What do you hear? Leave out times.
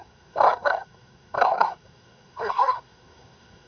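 Wild turkey gobbling.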